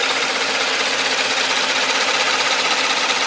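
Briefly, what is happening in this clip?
Kia K900's 3.3-litre V6 GDI engine idling steadily under the open hood, heard up close with a fast, even, light ticking over the hum, typical of direct-injection fuel injectors.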